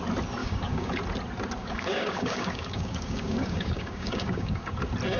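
Wooden oar blades dipping into and pulling through the water of a rowing boat, a soft splash and swirl with each stroke, the strokes coming a couple of seconds apart.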